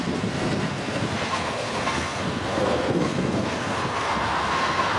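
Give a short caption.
Freight train cars rolling past close by, their steel wheels rumbling and clacking on the rails.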